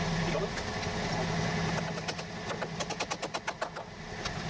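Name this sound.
engine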